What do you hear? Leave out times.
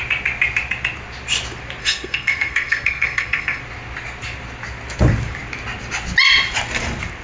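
Belgian Shepherd puppies on a hard floor: two quick runs of rapid clicking.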